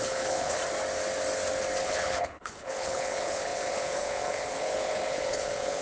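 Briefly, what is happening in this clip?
StarQ ST-25 2100-watt electric pressure washer running, its motor humming steadily under the hiss of the high-pressure water jet.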